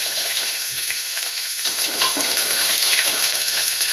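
Sliced onions sizzling in hot oil in an aluminium pressure cooker, with a steady frying hiss and scattered crackles. A metal spatula stirs them, scraping and tapping the pot.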